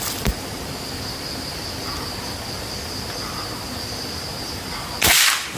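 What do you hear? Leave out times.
Steady high insect trilling throughout.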